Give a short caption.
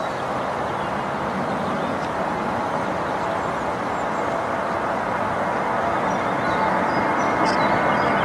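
Distant jet engine noise of an Airbus A321-231's IAE V2500 turbofans on the takeoff roll.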